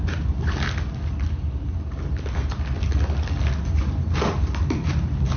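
Cardboard box being opened by hand: scattered scratching and rustling of cardboard, tape and packing paper, with one sharper crack about four seconds in. A steady low hum runs underneath.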